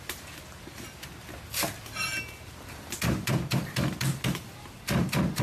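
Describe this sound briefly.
Hands swishing cut water spinach around in a basin of water.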